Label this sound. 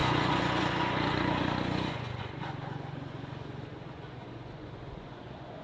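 motorbike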